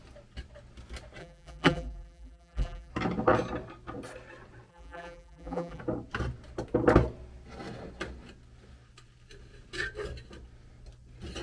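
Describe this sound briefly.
Rusty pressed-steel parts of a 1940s Marx DC-4 toy airplane being handled and turned over by hand: scattered clicks, taps and rubbing of sheet metal.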